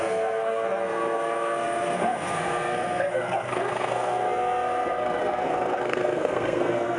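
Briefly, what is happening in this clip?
Kawasaki OH-1 twin-turboshaft helicopter flying low display passes: a steady turbine-and-rotor whine made of several stacked tones.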